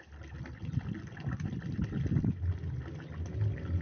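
Water running from a pipe and splashing into a plastic basin, with a loud, uneven low rumble over it that starts a moment in.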